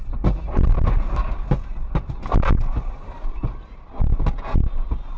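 Dashcam recording from inside a moving car: a steady low road and engine rumble under an irregular run of sharp bangs and cracks from a missile explosion and fire on the road just ahead.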